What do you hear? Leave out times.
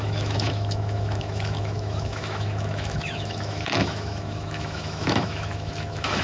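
A steady low mechanical hum, like an idling motor, with three sharp knocks.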